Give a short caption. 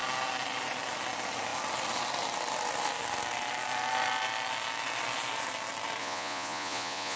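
Small two-stroke engines of pocket mini bikes racing, a buzzing whine that rises and falls in pitch as the riders open and close the throttle through the corners.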